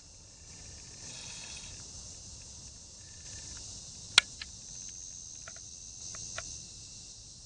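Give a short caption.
Evening insect chorus: a continuous high trill that swells and fades in places.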